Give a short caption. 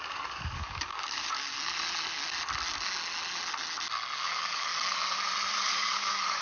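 Plastic toy police car pushed by hand along a concrete wall.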